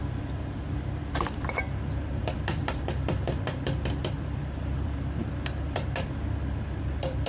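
Light metallic hammer taps: a small hammer tapping a metal ferrule onto a knife handle. Two taps, then a quick run of about ten at some six a second, then a few spaced taps, over a steady low hum.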